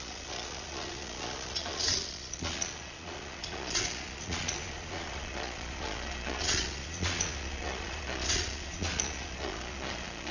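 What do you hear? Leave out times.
15 hp Pattin Bros Ekonomy horizontal single-cylinder gas engine running slowly.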